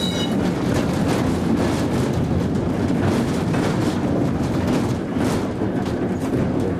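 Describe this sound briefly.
Old wooden streetcar running along its track, heard from inside the car: a steady rumble with wheels clicking over the rail joints.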